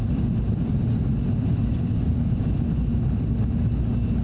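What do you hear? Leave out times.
Steady low rumble of a Tokaido Shinkansen bullet train at speed, heard from inside a passenger car: wheels running on the rails and air rushing past the body.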